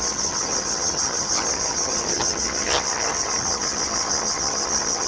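Steady high-pitched chirring of insects, with a light knock about two and a half seconds in.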